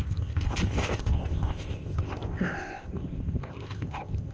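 Water sloshing and splashing as a detectorist wades and digs in shallow river water. In the second half a Garrett AT Pro metal detector gives several short beeps over the hole, the sign that the target is still in it.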